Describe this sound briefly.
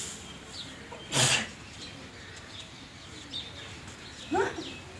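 Three short animal calls over a quiet background.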